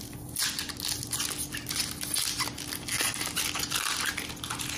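Foil wrapper of a trading card pack crinkling as it is torn open by hand, in irregular crackles with three sharper ones, about half a second, two and a half seconds and four seconds in.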